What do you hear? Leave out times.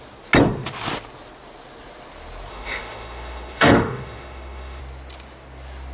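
Long iron pry bar jabbed and levered against the base of a corrugated-metal shed wall: three sharp knocks.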